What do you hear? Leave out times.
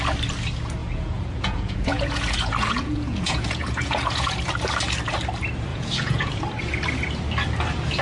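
Water splashing, trickling and dripping in irregular bursts as a raw chicken is rinsed and cleaned by hand.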